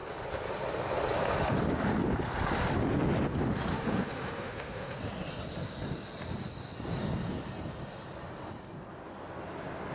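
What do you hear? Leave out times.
Miniature steam locomotives passing close by: steam exhaust and wheels running over the small-gauge track.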